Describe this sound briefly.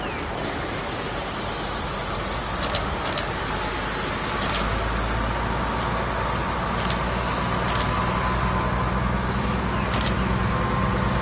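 GE 80-ton centercab diesel locomotive approaching slowly, its diesel engine running and growing steadily louder.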